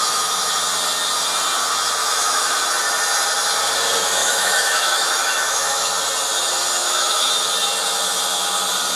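Makita plunge saw running along a guide rail and ripping steadily through sheet board, at an even, loud level with a steady motor tone.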